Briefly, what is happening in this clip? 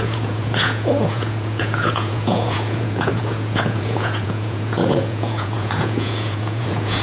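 French bulldog puppy chewing and gnawing a chew toy: soft, irregular clicks and rustles of teeth and mouth on the toy.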